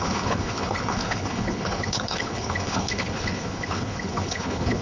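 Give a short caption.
Car driving slowly over a rough, broken dirt road, heard from inside the cabin: a steady rumble of tyres on grit with scattered clicks and rattles.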